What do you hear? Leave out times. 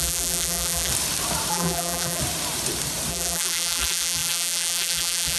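Stir-frying in a hot pan.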